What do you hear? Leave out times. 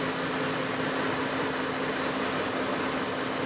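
Diesel engine of a Peterbilt car-hauler semi idling steadily.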